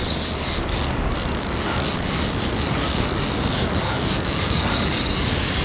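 Steady rush of surf washing onto a sandy beach, with wind buffeting the microphone as a low rumble.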